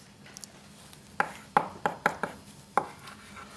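Chalk tapping and scratching on a blackboard as characters are written: about six sharp, short taps in the second half, after a quiet start.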